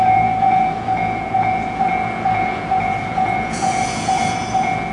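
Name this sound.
train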